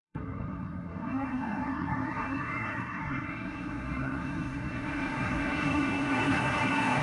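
Several racing snowmobiles at full throttle climbing a hill. The engine sound starts abruptly just under half a second in, rises in pitch briefly, then holds at a steady high whine while growing louder toward the end.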